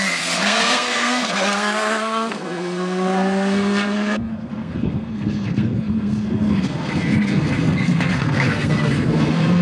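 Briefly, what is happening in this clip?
Škoda Fabia rally car's turbocharged 1.6-litre four-cylinder engine revving hard through the gears, its pitch climbing and dropping sharply at each shift, over several passes separated by cuts. In the loudest middle passes a dense hiss of gravel and dirt spraying from the tyres rides over the engine.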